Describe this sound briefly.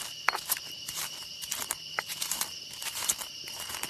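Whole dry spices being crushed in a stone mortar with a pestle.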